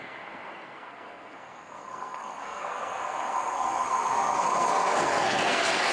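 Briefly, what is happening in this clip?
Virgin Pendolino electric train running through a station on a curve: a loud rush of wheel and rail noise with a high, steady squeal-like whine.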